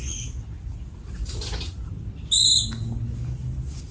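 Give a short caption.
A few short, high-pitched animal calls, chirps and squawks, over a low steady hum.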